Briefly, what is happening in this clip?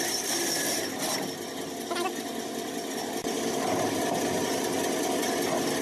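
Band saw running and cutting through a thick round slice of log. The cutting hiss swells and eases in long stretches as the wood is fed into the blade.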